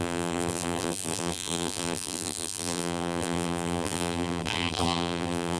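Crisp snapping and cracking of a raw cauliflower head being broken apart by hand, its leaves and stalks torn off: a quick run of snaps over about two seconds, then two louder cracks about four and a half seconds in.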